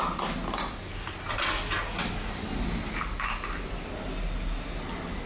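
Flushing liquid poured from a plastic bottle into a stainless-steel flushing canister, with a few sharp knocks and clinks of the bottle against the metal canister, the loudest about one and a half seconds in.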